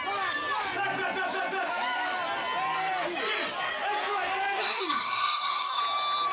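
Sideline spectators shouting and cheering over one another during a football play, with one long, steady high-pitched cry about four and a half seconds in.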